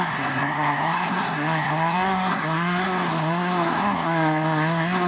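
Chainsaw running as it cuts into a tree trunk, its engine pitch dipping and rising again and again as the chain bites into the wood. It cuts off suddenly near the end.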